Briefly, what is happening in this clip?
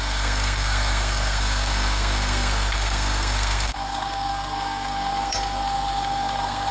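A motor running steadily with a low, even hum.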